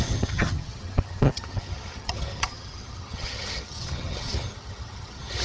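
A few footsteps and scuffs on gravel, with two dull thumps early on and several sharp clicks after them, then a quieter stretch.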